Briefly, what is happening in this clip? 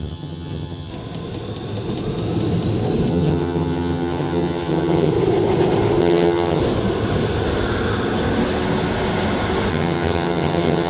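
Tram running, heard from inside the passenger cabin.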